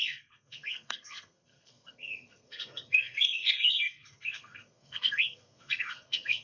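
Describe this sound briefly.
Caged red-whiskered bulbuls singing and calling: short, bright chirping phrases, one after another with brief gaps.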